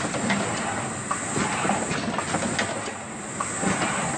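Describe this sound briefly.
Automatic carton forming machine with adhesive bottom sealing running: a continuous clatter of clicks and knocks as flat cardboard blanks are picked and folded into boxes.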